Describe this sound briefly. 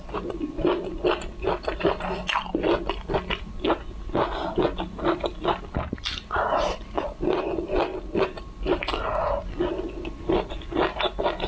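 Close-miked chewing of broccoli, with many crisp crunches and mouth sounds in an irregular run.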